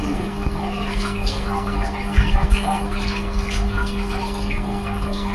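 Aquarium filter running: a faint steady hum with water trickling and bubbling.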